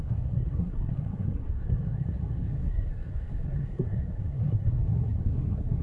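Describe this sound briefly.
Indian Challenger motorcycle's V-twin engine running steadily at low speed while the bike rolls over a cobblestone track, a deep continuous rumble.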